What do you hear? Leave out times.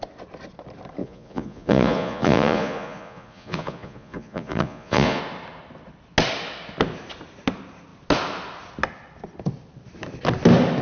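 Plastic hood and side panel of a snowmobile being pressed and snapped into place: about a dozen sharp knocks and thunks at uneven intervals, each dying away quickly.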